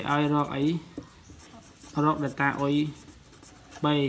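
Pen scratching on paper as a line of working is written out, under two short spoken phrases, one at the start and one in the middle.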